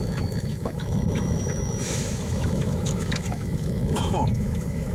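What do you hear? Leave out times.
Low, steady rumble of wind and small waves around a fishing boat on open, choppy water, with scattered light knocks.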